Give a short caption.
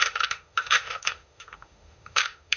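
Plastic toy garbage trucks clattering and knocking against each other and the cardboard box as they are handled, in many short irregular clicks and knocks.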